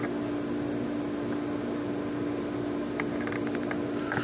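Steady low hum and hiss of background noise, with a few faint light clicks as a small plastic action figure is handled.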